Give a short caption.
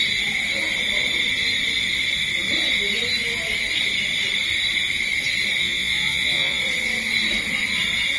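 Steady chorus of night insects, crickets trilling without a break at two high pitches.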